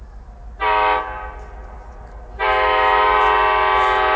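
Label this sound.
train horn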